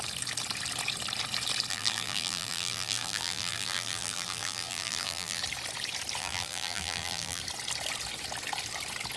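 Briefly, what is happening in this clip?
Water trickling steadily into a garden pond.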